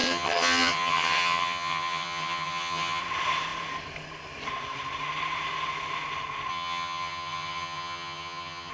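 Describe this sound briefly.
Polaris Switchback Assault snowmobile's two-stroke engine running through a Bikeman Velocity trail can exhaust, its pitch dipping and rising with the throttle.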